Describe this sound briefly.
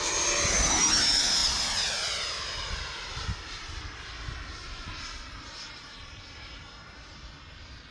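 Electric ducted fan of an HSDJETS 105 mm F-16 RC jet making a flyby.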